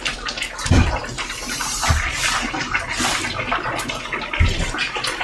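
Water splashing and dripping at a kitchen sink, with a sharp knock about half a second in and small clicks of utensils and dishes.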